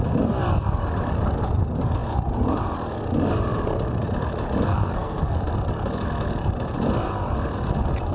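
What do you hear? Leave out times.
Enduro dirt bike engine heard from on board while riding, its pitch rising and falling constantly as the throttle is opened and closed.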